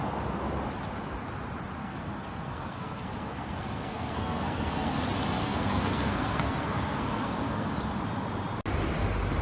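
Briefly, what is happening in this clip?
Street traffic.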